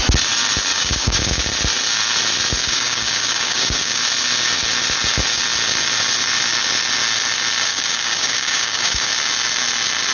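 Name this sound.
welding robot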